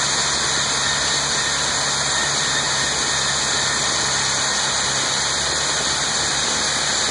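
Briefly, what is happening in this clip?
Hand-held pneumatic rock drills (stopers) drilling bolt holes into the rock, giving a loud, steady din of drilling and compressed-air exhaust hiss.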